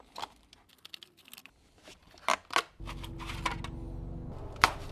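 Plastic clicks and knocks as a BMW E46 door mirror and its trim parts are handled and worked apart. About two and a half seconds in, a steady low hum sets in underneath, with one sharp click near the end.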